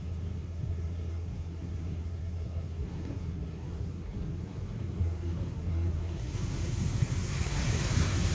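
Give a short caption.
WashWorld Razor touchless in-bay car wash heard from inside the car: a steady low hum of the wash machinery.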